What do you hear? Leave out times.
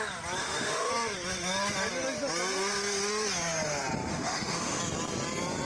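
Two-stroke gas engine of a 1/5-scale Losi 5ive RC car revving up and down repeatedly as it is driven round the track.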